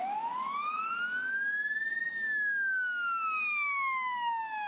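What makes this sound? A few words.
siren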